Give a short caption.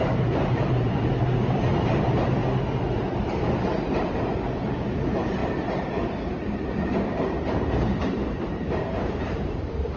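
New York City subway train running through the station, its wheels clacking over the rail joints. The noise eases off slowly as it goes.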